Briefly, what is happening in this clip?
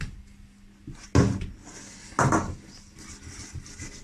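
Hand scraping sticky sourdough off the inside of a stainless steel bowl and working it onto the dough on a granite counter.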